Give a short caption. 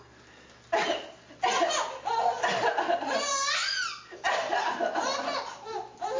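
A woman and a baby laughing in repeated bursts.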